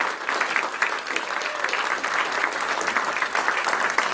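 Audience applauding: many people clapping together at a steady level.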